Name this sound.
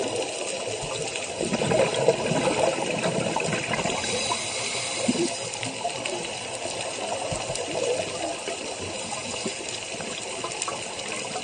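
scuba bubbles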